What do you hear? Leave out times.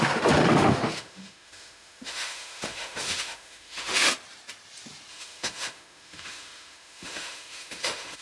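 Handling noises in a small room: a woven plastic sack rustling and crinkling, with scattered knocks and clinks as things are moved about.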